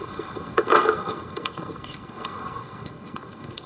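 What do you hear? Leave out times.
Light clicks and rustles of engine wiring and plastic connectors being handled and rerouted by hand, with a few sharper clicks spread through.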